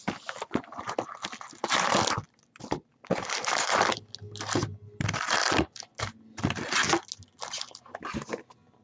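A cardboard trading-card box being torn open and its foil-wrapped card packs handled, with irregular bursts of tearing, crinkling and crunching.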